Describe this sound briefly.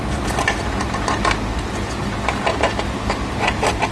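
A hamster moving about in a plastic toy car in its cage: irregular light clicks and taps, often in small clusters, over a steady low hum.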